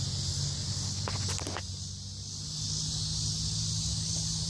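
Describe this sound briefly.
Steady high-pitched chorus of insects, such as crickets or cicadas, outdoors.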